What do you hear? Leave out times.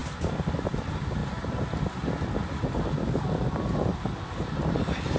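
Wind buffeting the microphone of a camera moving at riding speed along a road: a heavy, uneven rumble.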